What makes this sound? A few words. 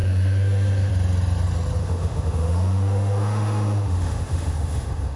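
snowmobile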